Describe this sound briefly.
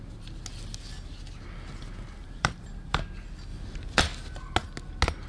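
Repeated sharp chopping blows. A few light knocks come first.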